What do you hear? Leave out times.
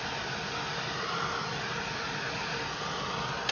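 Handheld craft heat gun running steadily, its fan blowing a constant airy rush while it dries a wet painted journal page.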